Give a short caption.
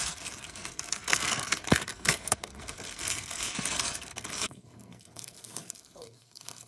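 Thin plastic carrier bag crinkling and rustling as it is opened and rummaged through.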